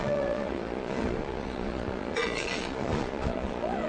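Domestic cat meowing while it paces about looking for food: a short meow at the start and a rising-and-falling meow near the end. A single sharp click about halfway through is the loudest sound.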